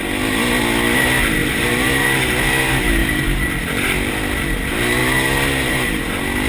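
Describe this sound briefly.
Dirt bike engine heard from on board the bike, revving up and down over and over as it rides a rough dirt trail.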